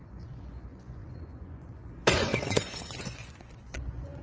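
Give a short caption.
Thrown objects smashing on stone paving, several sharp crashes with glass shattering and pieces clinking.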